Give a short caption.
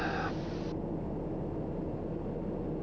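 Steady drone of a Daher TBM 960's turboprop engine and propeller, heard inside the cockpit in cruise flight.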